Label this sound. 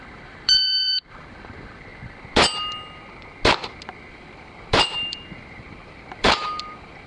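pistol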